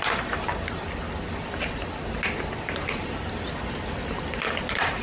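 Vacuum-sealed plastic bags crinkling and rustling as they are picked up and handled, in short scattered crackles, most of them near the end.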